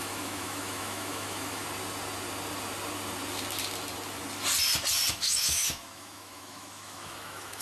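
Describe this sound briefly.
Vacuum cleaner hose running and sucking up small beads, sequins and grit from carpet, the pieces rattling and crackling up the tube in irregular bursts.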